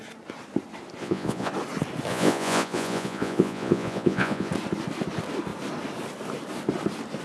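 Cloth rag briskly buffing wax polish on a horsehide leather boot: quick rubbing strokes heard as a rapid run of soft knocks and swishes, about three or four a second, starting about a second in.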